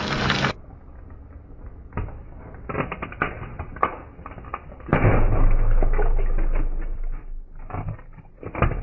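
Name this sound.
crushed toy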